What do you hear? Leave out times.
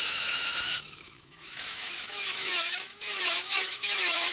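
Power-tool sanding discs grinding hardwood.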